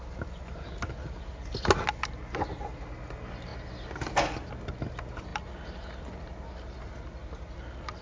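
Kitten crunching dry cat kibble from a plastic plate: scattered small crunches and clicks, with two louder knocks about two and four seconds in, over a faint low rumble.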